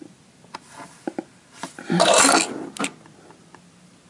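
Handling noise: a few faint light clicks, then a short rustling scrape a little past the middle.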